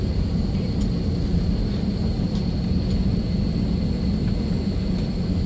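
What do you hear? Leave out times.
Jet airliner engines heard from inside the passenger cabin as the plane heads onto the runway for takeoff: a steady low rumble with a thin high whine over it.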